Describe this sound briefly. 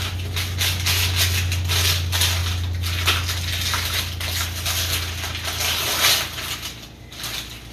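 Parchment paper crinkling and rustling as it is peeled back off a sheet of hard, dried stock on a baking tray.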